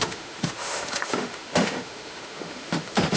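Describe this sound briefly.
Gear being handled and set in place: a string of knocks and clatters from wooden storage boxes and bottles.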